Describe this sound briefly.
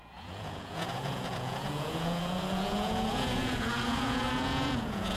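Drone's electric motors and propellers, heard from its own onboard camera.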